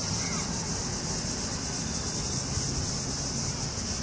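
Outdoor background: a steady high hiss over a low rumble, with a faint short chirp about half a second in.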